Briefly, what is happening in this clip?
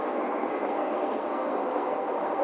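Cabin sound of a Mercedes-Benz Citaro C2 G articulated bus under way: the steady run of its Euro 6 tower-mounted diesel engine with road and body noise.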